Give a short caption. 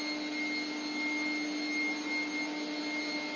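Steel pipe induction annealing line running: a steady high-pitched whine with a fainter tone above it, over machinery noise and a lower hum that drops out and returns several times.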